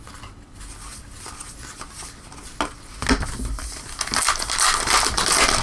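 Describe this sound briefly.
Trading card pack wrappers being torn open and crinkled, in three loud bursts.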